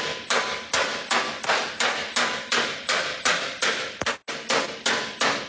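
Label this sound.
body hammer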